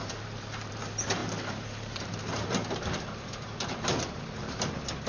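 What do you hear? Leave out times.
Scattered knocks, scrapes and clothing rustle as a tall cyclone dust collector is pushed and tilted by hand, over the steady low hum of an idling compact tracked loader's engine.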